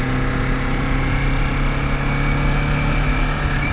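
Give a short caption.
Kawasaki Z400's parallel-twin engine running steadily while under way.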